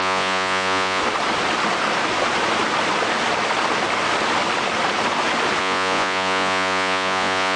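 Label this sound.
stream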